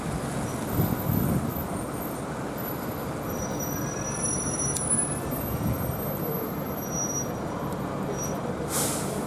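Single-deck bus pulling in to a stop: engine running and tyres on the wet road, then a short hiss of air from the air brakes about eight and a half seconds in.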